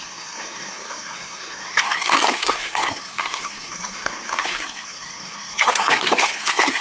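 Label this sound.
fish splash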